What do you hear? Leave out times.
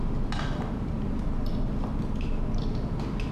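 Shimano Acera V-brake arms and their mounting hardware clicking and clacking as they are handled and slid onto the fork's brake posts. Scattered light clicks.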